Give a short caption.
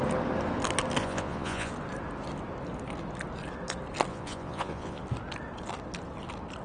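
Close-up eating sounds of crispy pork knuckle.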